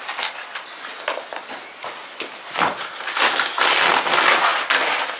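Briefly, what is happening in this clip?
Metal rake tines scraping and clinking over stony dirt.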